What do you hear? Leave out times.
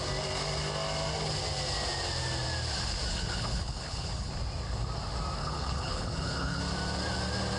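Late Model stock car's V8 engine at racing speed, heard from a camera mounted on the car.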